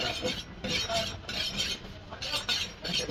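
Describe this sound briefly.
Steel meat cleaver being honed on a sharpening steel.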